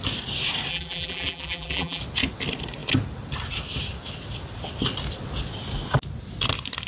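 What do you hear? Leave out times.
Plastic and paper packaging of sticker and label sheets crinkling and rustling as they are handled and opened.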